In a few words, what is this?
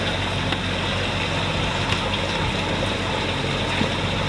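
plastic bag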